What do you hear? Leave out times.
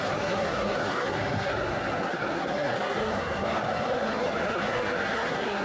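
Freight train of high-sided sliding-wall wagons rolling past close by: a steady, loud rumble of wheels on rail, with a wavering squeal from the wheels over it.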